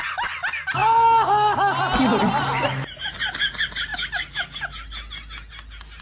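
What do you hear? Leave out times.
Canned laughter.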